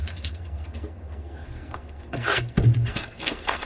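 Hands handling a sealed trading-card hobby box: a few light clicks and taps on the cardboard, then the plastic shrink wrap crinkling and rustling from about two to three and a half seconds in, over a steady low hum.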